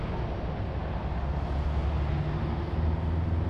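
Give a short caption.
Scania 164L 480's V8 diesel engine pulling away in traffic, with a deep exhaust note over the hiss of passing vehicles on a wet road.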